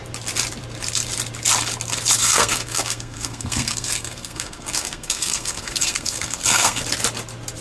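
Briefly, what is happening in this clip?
Foil trading-card pack wrappers being torn open and crinkled, in irregular crackling bursts, over a steady low hum.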